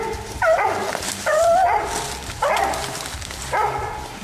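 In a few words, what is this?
dog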